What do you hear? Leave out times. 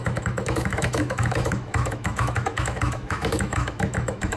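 Fast, continuous typing on a vintage Apple mechanical keyboard.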